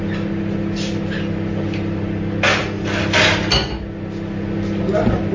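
Kitchen clatter of cookware and utensils being handled: a sharp clank about two and a half seconds in and two more knocks just after, over a steady low hum.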